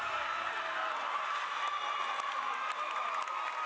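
Crowd cheering and screaming, many high-pitched voices shouting together.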